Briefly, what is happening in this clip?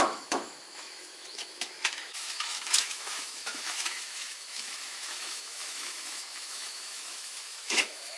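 Insects chirring steadily at a high pitch, with scattered sharp taps and knocks.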